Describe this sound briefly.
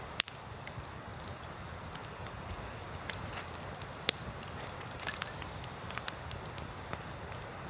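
Wood campfire burning, crackling with scattered sharp pops.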